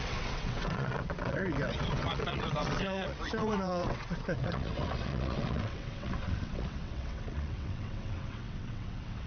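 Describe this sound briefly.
Jeep engines running at low speed as the Jeeps crawl up a rutted dirt trail: a steady low rumble that swells at times.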